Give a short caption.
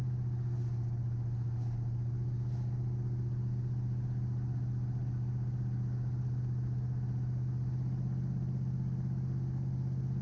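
Vehicle engine and road noise heard from inside the cab while driving at a steady speed: a constant low drone that does not rise or fall.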